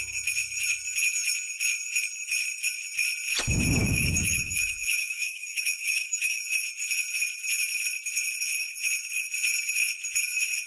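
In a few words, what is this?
jingle bells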